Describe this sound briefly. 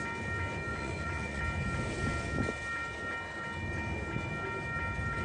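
Coal hopper wagons of a freight train rolling past: a steady rumble of steel wheels on rail with a few sharp clacks, over steady high-pitched tones.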